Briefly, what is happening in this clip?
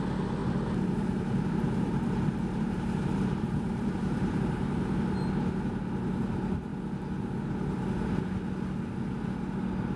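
A steady engine drone at one unchanging pitch over constant rolling and road noise, as a slow freight train of centerbeam flatcars and boxcars passes.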